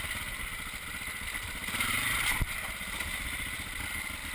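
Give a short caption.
Dirt bike engine running at low speed as the bike picks its way over rocky singletrack, with several sharp knocks from the bike striking rocks.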